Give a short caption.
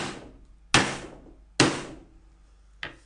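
A long series of hammer blows on a wooden block, knocking the comb-jointed wooden walls of a beehive brood body together.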